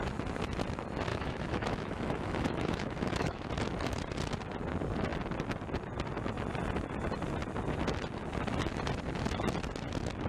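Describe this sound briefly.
Wind buffeting the microphone of a camera on a moving motorcycle at road speed, a loud, steady rush with constant gusts, with the motorcycle's engine and tyre noise underneath.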